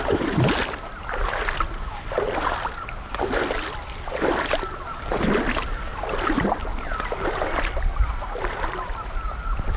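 Footsteps wading through a shallow river. Each step sloshes and splashes the water, about once a second.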